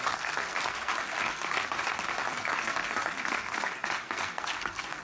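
Audience applauding: a dense, steady spell of clapping from a large crowd.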